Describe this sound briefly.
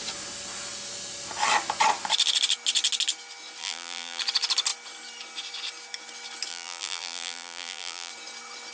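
Bench belt sander grinding the edge of a clear plastic wingtip nav-light lens.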